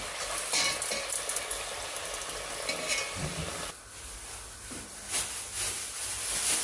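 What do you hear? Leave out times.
Samosas deep-frying in hot oil: a steady sizzle with frequent small crackles.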